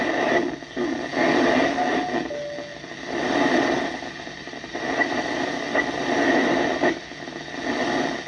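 Receiver audio from a Yaesu FT-102 HF transceiver tuned to 10 m FM: hiss and static that swells and fades. Short two-note beeps, a higher note dropping to a lower one, come in through the static three times: at the start, about two seconds in, and near the end.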